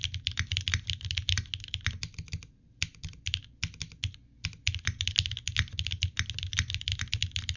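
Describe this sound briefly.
Continuous typing on a cruelworld CW88 mechanical keyboard with lubed Cherry MX Black linear switches, a polycarbonate plate, gasket mounting and GMK keycaps: a dense, steady stream of keystrokes.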